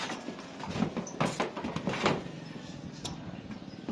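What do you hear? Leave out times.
Hammering at the base of a satellite dish's metal pole mount.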